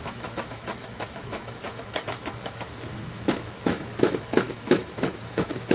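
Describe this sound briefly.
Fingertips and nails tapping on the plastic case of a toy doctor kit, in rapid runs of light clicking taps with short pauses between them.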